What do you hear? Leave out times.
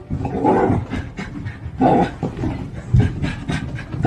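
Small dog panting and scuffling in rough play.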